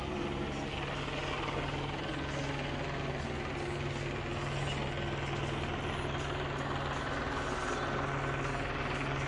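Helicopter rotor and engine running steadily, a constant loud drone with a fast low chop from the blades.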